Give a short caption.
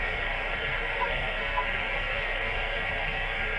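Ham radio transceiver's speaker giving a steady static hiss as the tuning knob is turned, with a couple of faint short blips but no stations coming through: poor propagation, a band the operator calls dead.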